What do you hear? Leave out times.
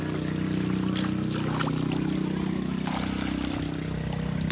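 Small engine running steadily.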